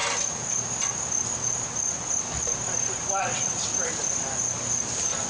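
Insects chirping in a steady, high-pitched, evenly pulsing trill. A quick clatter of knocks comes just after the start, with one more about half a second in.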